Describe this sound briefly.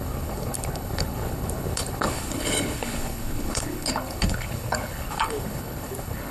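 Cooking utensils clinking against pans and dishes: about nine sharp, separate clinks spread out irregularly, a few of them ringing briefly.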